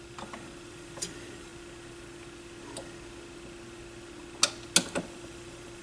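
Sparse mechanical clicks from a Technics SL-1301 turntable's automatic tonearm mechanism working through its start cycle: single clicks about a half, one and a half and three seconds in, then a quick cluster of three about four and a half seconds in. A faint steady hum sits underneath.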